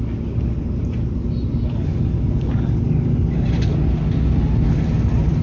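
Steady low rumble of outdoor background noise, with a few faint brief sounds above it.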